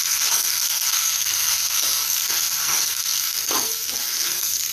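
Onion-tomato masala sizzling steadily in a non-stick kadai as mashed boiled potato is stirred into it with a slotted spatula, the spatula scraping the pan now and then.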